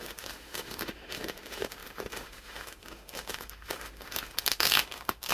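Clear plastic bag crinkling and rustling as hands grip and work at it, a bag packed with cones of yarn. The crackles come irregularly and grow louder about four and a half seconds in.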